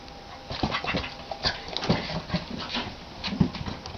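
Two young dogs, a bulldog puppy and a Basset Hound x Pug, play-fighting: short dog vocalisations and scuffles in quick succession from about a second in, the loudest near the end.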